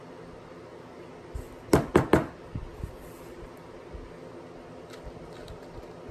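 Three quick sharp knocks about a quarter second apart, followed by a few lighter taps, as a painted wooden shutter louver is handled and tapped while its pivot pins are fitted.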